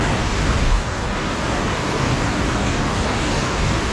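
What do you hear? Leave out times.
Car driving in heavy rain: a steady rushing hiss of rain and wet-road tyre noise.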